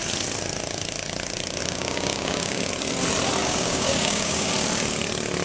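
Engines of several racing riding lawn mowers running together at speed: a steady, dense drone, a little louder again from about three seconds in.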